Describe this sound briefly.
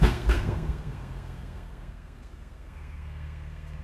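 Turbocharged straight-six of a BMW M2 with a valved catback exhaust and catless downpipes, revved in a series of quick blips.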